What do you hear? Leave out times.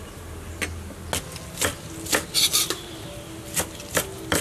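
Kitchen knife chopping on a wooden cutting board.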